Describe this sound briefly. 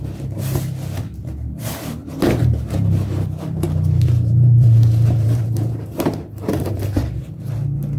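Cardboard box being opened: crinkling and rustling as it is handled, with packing tape torn and cut with scissors in short irregular strokes.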